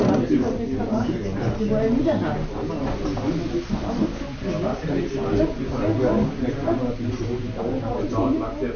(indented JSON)
{
  "title": "Linz, Österreich - leopoldistüberl",
  "date": "2015-02-02 13:06:00",
  "description": "leopoldistüberl, adlergasse 6, 4020 linz",
  "latitude": "48.31",
  "longitude": "14.29",
  "altitude": "268",
  "timezone": "Europe/Vienna"
}